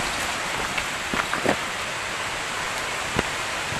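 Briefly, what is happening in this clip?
Steady rushing hiss of running water, with scattered light taps and crunches of footsteps on a dirt path.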